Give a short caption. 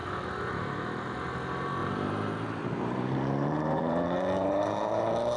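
Yamaha XMAX 250 scooter engine accelerating away from a standstill.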